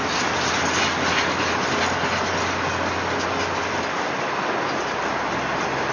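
Cement hopper wagons of a freight train rolling past: a steady rumble and rattle of steel wheels on the rails, with scattered sharp metallic clicks.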